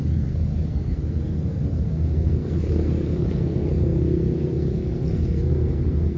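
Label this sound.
motor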